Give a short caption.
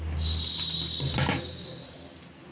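Handling noises as a hand turns a thick, round urad dal rotti over inside a steel pot.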